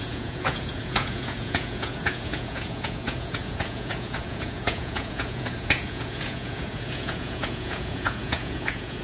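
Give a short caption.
Steady hiss with scattered light crackles and taps as a whole-wheat roti cooks and is handled on a hot iron pan.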